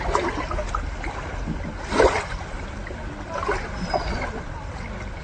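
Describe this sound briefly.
River water lapping and trickling against the rocks at the water's edge, with scattered small splashes.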